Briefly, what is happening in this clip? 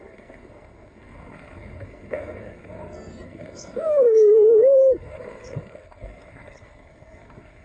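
Muffled underwater noise through a camera housing.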